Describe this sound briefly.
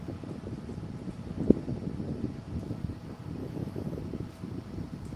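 Aluminium extrusions and small metal hardware handled on a workbench: scattered light clicks and knocks of metal parts.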